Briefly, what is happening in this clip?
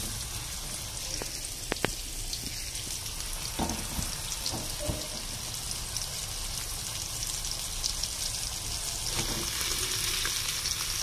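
Rice-flour-coated fish slices shallow-frying in oil on an iron tawa.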